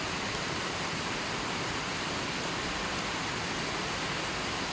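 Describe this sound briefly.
River water flowing over rocks and stones: a steady, even rushing with no changes.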